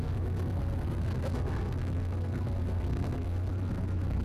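Heavy tipper truck's engine running with a steady low drone.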